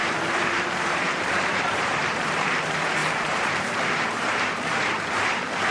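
Stadium crowd applauding steadily, with an even beat of rhythmic clapping, about two claps a second, coming through in the second half.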